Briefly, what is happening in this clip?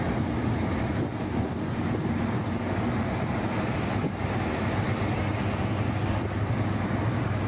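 Steady drone of a car driving at speed on a highway, heard from inside the cabin: tyre and road noise with a low engine hum.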